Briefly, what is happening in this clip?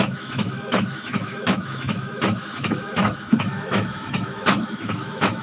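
Photocopier running a copy cycle as its scanner light bar sweeps under the glass.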